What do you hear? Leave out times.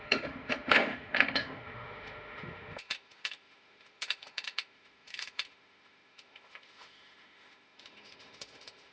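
Steel parts and hand tools clinking and tapping as a wrench and small bolts are worked on coil-spring assemblies in steel brackets.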